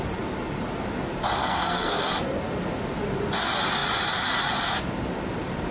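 Smartphone loudspeaker playing a video's soundtrack in two short stretches, about a second and a second and a half long, heard as a flat hiss that starts and cuts off abruptly each time: playback started and paused by touching the fingerprint reader.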